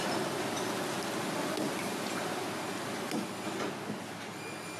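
Cleaver chopping into a giant lobster's shell on a wooden chopping block: two sharp knocks about a second and a half apart, over steady background noise.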